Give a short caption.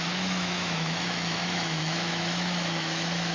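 Pro Stock pulling tractor's turbocharged diesel engine at full throttle under heavy load as it drags the pulling sled, a steady loud drone with a strong hiss over it and slight wavers in pitch.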